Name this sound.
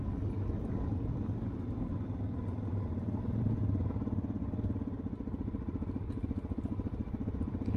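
motorcycle engine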